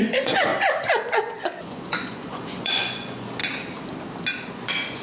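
Metal forks clinking and scraping on ceramic dinner plates as people eat: about five separate clinks, each with a short bright ring. Soft voices murmur in the first second or two.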